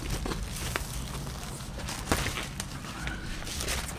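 A record's inner sleeve rustling and crinkling as it is handled with the vinyl LP inside, with a few sharp ticks of the sleeve edges against hands and card.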